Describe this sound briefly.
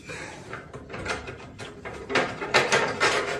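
Steel crossbar clamped to a welding table being twisted with a big crescent wrench: creaks, scrapes and clanks of steel under strain.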